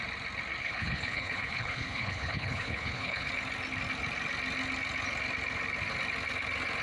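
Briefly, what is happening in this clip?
Massey Ferguson 240's three-cylinder diesel engine running under load as it pulls a heavily loaded trolley, growing louder as it draws near, with a steady high whine over the engine's low beat.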